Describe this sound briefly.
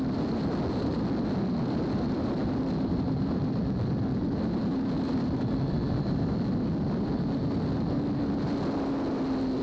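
2003 Kawasaki ZX-6R's inline-four engine with a full Hindle titanium exhaust, cruising at a steady pace.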